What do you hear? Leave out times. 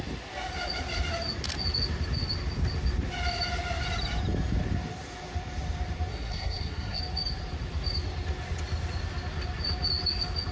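Passenger carriage running on the rails with a steady low rumble.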